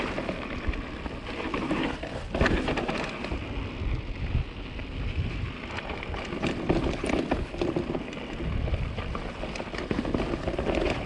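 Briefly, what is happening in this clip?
Mountain bike riding over a snowy trail: tyres crunching and rolling over snow and stones, with the bike rattling over bumps in frequent sharp clicks and wind rumbling on the microphone.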